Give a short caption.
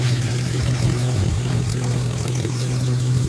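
Rolls-Royce Merlin V12 engine of a two-seat Messerschmitt Bf 109 G-12 idling on the ground, a steady low-pitched running that holds even throughout.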